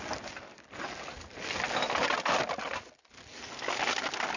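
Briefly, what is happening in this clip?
Loud crunching and crumpling close to the microphone, in three long bursts with short breaks between.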